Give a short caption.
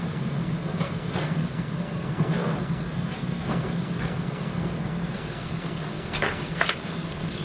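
Food sizzling on a charcoal grill, with scattered short clicks of metal tongs against the grill grate as pieces are turned, over a steady low hum.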